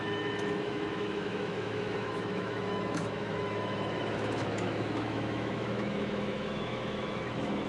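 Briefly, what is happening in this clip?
IH 3788 2+2 tractor's six-cylinder diesel engine running steadily under load, heard from inside the cab.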